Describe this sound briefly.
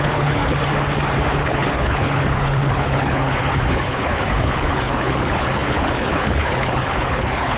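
Yamaha R15 V2's 150 cc single-cylinder engine running at a steady cruise.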